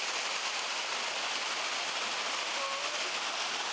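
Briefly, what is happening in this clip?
River water rushing steadily over rock rapids and small cascades, a constant even rush that does not let up.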